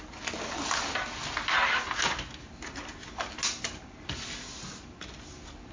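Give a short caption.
Plastic wrapping and a rolled diamond-painting canvas crinkling and rustling in irregular spells as they are unwrapped by hand and smoothed flat on a wooden table.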